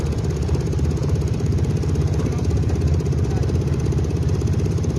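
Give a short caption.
Engine-driven sugarcane juice crusher running steadily with a low, even rumble as cane stalks are fed through its rollers.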